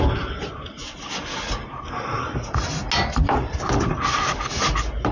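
Close handling noise against a gas furnace's sheet-metal cabinet: rubbing and scraping with scattered sharp clicks and knocks, bunched near the start and about two and a half to three and a half seconds in, and a low rumble near the end.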